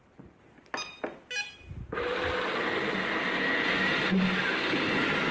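ILIFE A4 robot vacuum cleaner powering on: a short series of beeps about half a second in, then its suction motor and brushes start up and run steadily as it drives off, with a light knock about halfway through.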